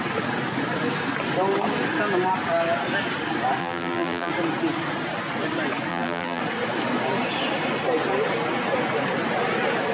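Indistinct voices of people talking at a distance, in a couple of short stretches, over a steady outdoor background hiss.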